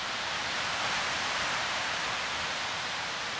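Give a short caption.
Steady rushing hiss of waves breaking along a lake shore below a bluff.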